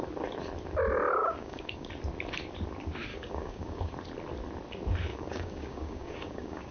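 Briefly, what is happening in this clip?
Cats purring steadily, with faint ticks throughout.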